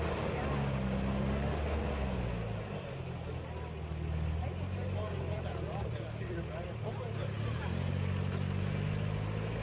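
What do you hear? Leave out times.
The engine of a lifted 4x4 SUV working as it crawls up a steep rock ledge.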